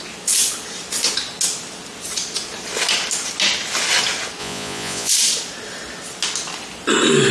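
Crab leg shell being cracked and pried apart by hand, with mouth sounds of sucking the meat from the shell: a string of irregular short clicks and crackles. The sharpest crack comes a little before five and a half seconds in, and a longer, louder crunch comes near the end.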